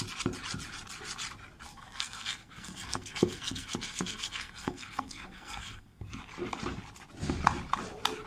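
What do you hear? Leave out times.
A spoon stirring and scraping a thick, foamy slime mix of glue, shaving foam and body cream around a plastic tub.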